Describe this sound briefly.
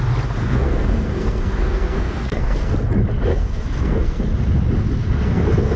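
Steady wind rumble on the microphone mixed with the rush of breaking surf and whitewater around a surfboard as it rides a wave.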